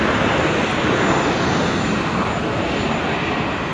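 Twin Pratt & Whitney R-985 Wasp Junior radial engines of a Beechcraft C-45 Expeditor running in a low flyby: a steady, dense engine drone that eases slightly toward the end.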